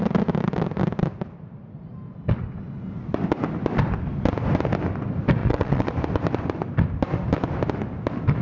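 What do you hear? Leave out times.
Aerial fireworks shells bursting in quick succession, a dense barrage of bangs and crackling.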